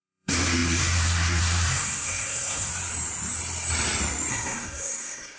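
A machine running loudly, with a deep steady hum and a high whine; the whine wavers and drops and the whole sound fades out over the last couple of seconds.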